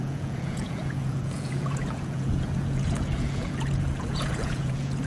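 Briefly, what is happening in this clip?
Shallow sea water lapping and splashing around a wader's legs, with small scattered splashes, over a steady low hum.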